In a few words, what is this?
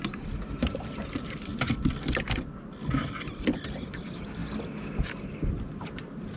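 fishing gear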